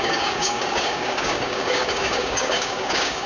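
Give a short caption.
Hiroshima Electric Railway 900-series streetcar taking a curve, with wavering wheel squeal and rapid clicks as the wheels run over the rail joints and crossings.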